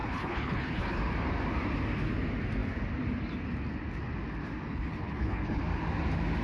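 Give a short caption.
City street traffic: a motor vehicle passes close.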